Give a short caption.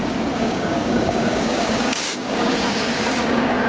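A string of CN diesel freight locomotives passes close by at speed: a steady loud rush of engines, wheels and rail.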